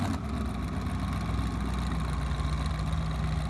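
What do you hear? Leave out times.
Twin-turbo V8 Pontiac GTO held on the line, with a high whine rising as the turbos spool.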